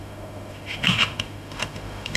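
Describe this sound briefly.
Small plastic clicks and taps as a power bank's circuit board and battery cells are handled and pressed into its plastic case.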